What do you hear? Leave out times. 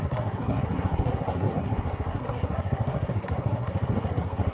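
Small motorcycle engine running steadily at low speed, with road and wind noise.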